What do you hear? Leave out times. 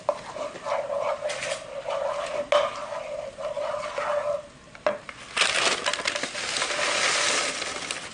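A wooden spatula stirring sugar as it cooks to a light caramel in a hot frying pan, with a steady sizzle.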